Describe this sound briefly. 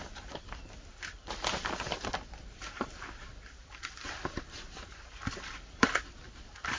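Hands scooping and stirring loose potting compost from a plastic sack into a plastic bucket: soft, faint rustling with a few light ticks and taps scattered through.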